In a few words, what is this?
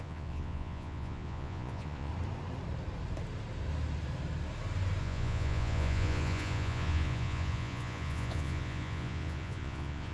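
traffic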